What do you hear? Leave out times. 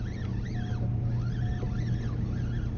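A steady low engine drone, like a motorboat's, runs throughout.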